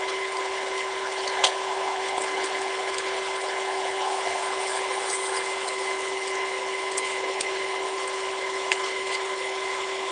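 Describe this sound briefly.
Scattered sharp metallic clinks and taps of hand tools and parts against a bare Komatsu four-cylinder engine block under overhaul, over a steady hum.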